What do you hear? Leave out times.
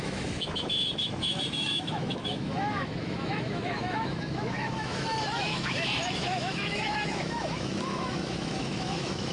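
Motorcycle engines running steadily with wind buffeting the microphone, while riders and onlookers shout and whoop throughout.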